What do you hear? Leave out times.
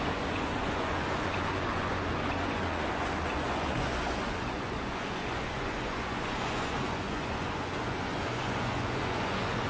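Street traffic: motor vehicles passing with a steady low engine hum and tyre noise.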